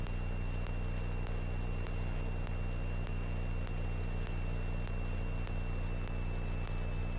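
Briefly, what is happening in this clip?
Steady electrical hum and a thin high whine on a light aircraft's intercom audio feed.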